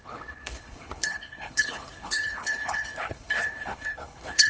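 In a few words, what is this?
shotgun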